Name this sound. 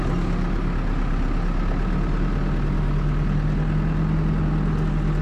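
backhoe engine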